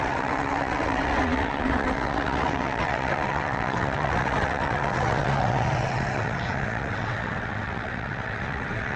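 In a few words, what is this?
engine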